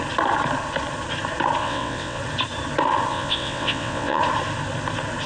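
Tennis rally: a ball struck back and forth by rackets, sharp pops about every second and a half, with softer bounce thuds between them, over a steady low hum of stadium ambience.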